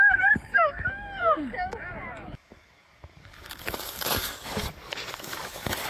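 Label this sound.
footsteps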